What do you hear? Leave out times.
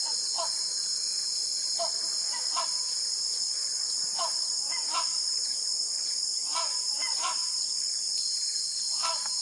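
Forest ambience: a steady high-pitched insect drone.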